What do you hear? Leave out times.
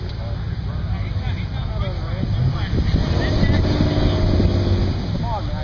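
Car and pickup truck engines idling at a drag-strip starting line.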